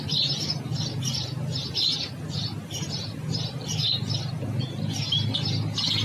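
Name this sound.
sparrow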